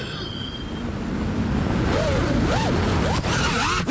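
FPV quadcopter's brushless motors in freestyle flight: a high whine drops sharply in pitch at the start as the throttle is cut, then wind rush with the motors' pitch swooping up and down in short arcs as the throttle is blipped.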